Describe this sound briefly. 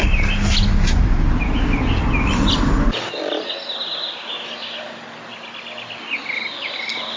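Outdoor background noise.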